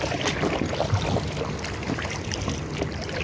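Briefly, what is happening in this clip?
Lake water lapping and splashing against the hull of an inflatable kayak, with irregular small knocks and splashes and wind on the microphone. A faint steady low hum runs underneath.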